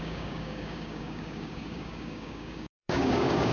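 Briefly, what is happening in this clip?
Steyr-Puch Pinzgauer 710's 2.5-litre air-cooled petrol engine pulling the vehicle slowly along a rough forest dirt track. It is heard first from outside as the vehicle approaches.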